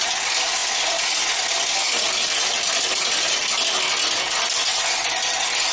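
Dense, fast scraping and rattling played on vibraphones, an even continuous texture of many small strikes and rubs with only faint brief tones underneath.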